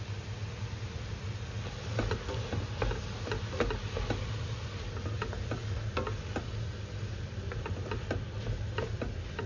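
Fried onion, garlic, spices and tomato puree sizzling in olive oil in a pan while being stirred, with frequent scrapes and clicks of the stirring utensil against the pan. The sizzle comes in suddenly just after the start.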